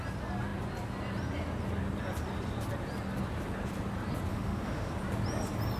Βασ. Κωνσταντίνου, Ξάνθη, Ελλάδα - Antika Square/ Πλατεία Αντίκα- 20:30
Mild traffic, car honks, people passing by, talking.
Περιφερειακή Ενότητα Ξάνθης, Περιφέρεια Ανατολικής Μακεδονίας και Θράκης, Αποκεντρωμένη Διοίκηση Μακεδονίας - Θράκης, 12 May 2020, 20:30